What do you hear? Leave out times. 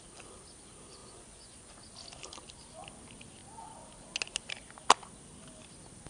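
Irregular sharp clicks and small knocks from a Canon FD 50mm f/1.8 lens and a Canon AV-1 35mm SLR body being handled, as the lens is fitted to the camera and its cap put on.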